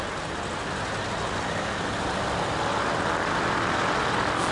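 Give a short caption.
Piston propeller aircraft engine noise on an airfield ramp, a steady drone.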